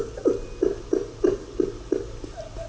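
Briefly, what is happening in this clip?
A man sobbing in grief.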